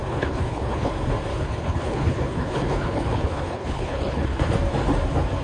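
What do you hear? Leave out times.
Eizan Electric Railway 900-series 'Kirara' electric train running along the track, heard from inside the passenger car: a steady low rumble of wheels and running gear, with a few sharp clicks.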